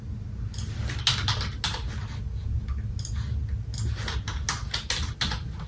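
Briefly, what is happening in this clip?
Typing on a computer keyboard: irregular runs of key clicks with short pauses.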